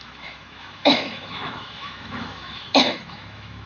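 Two short, sharp coughs from a sick boy, about two seconds apart.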